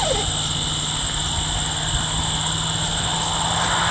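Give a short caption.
Insects chirring steadily in a grassy field, two even high-pitched tones running without a break, over a faint low hum.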